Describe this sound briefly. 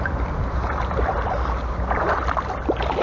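Water splashing as a hooked peacock bass thrashes at the surface close to the bank.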